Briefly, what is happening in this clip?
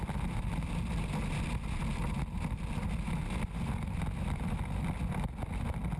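Steady loud rumbling roar of the Formula Rossa roller coaster at speed.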